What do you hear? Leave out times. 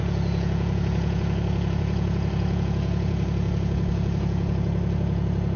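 Mini excavator's small engine running at a steady speed while the operator works the hydraulic control levers.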